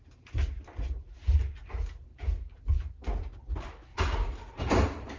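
A run of irregular knocks and thuds with rustling, roughly two a second, the loudest about four and a half seconds in, then dying away.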